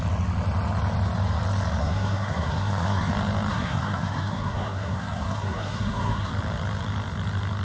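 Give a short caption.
Radial engine of a North American T-6 Texan-type trainer taxiing at low power on a grass strip.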